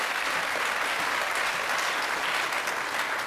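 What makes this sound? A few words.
audience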